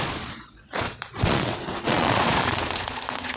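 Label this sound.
rustling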